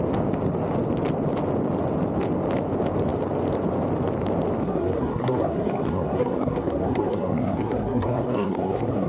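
Vehicle on the move: steady road and wind noise with a low hum, peppered with many small irregular clicks.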